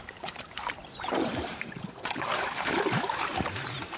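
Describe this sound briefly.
Splashing and sloshing of shallow water as a dog wades and tugs at a beaver, in irregular bursts.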